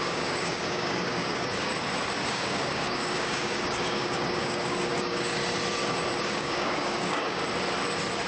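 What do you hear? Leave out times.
Elastic tape dyeing and finishing machine running: a steady, even whir with faint constant whines over it.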